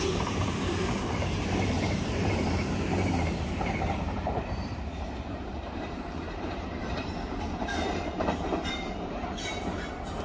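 Train running past on the rails: a steady heavy rumble, with a few sharp clicks in the second half.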